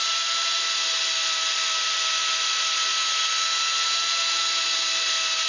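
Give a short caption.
Arbortech Mini Pro power carver's motor running with a steady high whine.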